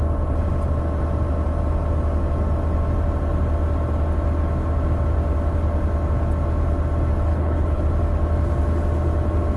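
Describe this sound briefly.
Steady engine and road noise of a car driving.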